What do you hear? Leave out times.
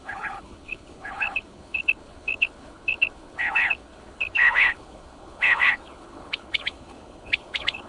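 Quail calling over and over in short, sharp high notes, some of them quick runs of the same note.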